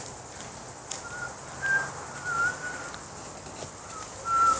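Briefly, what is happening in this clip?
A person whistling a slow tune: single clear notes that waver slightly in pitch.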